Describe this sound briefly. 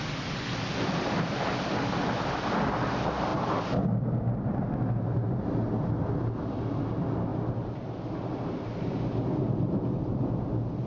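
Thunderstorm with heavy rain hissing and thunder rumbling low.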